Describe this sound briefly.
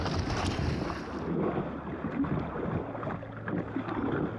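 River water rushing and splashing around a kayak's hull as it runs through a riffle, with wind buffeting the microphone.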